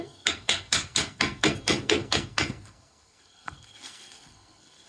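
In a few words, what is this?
hammer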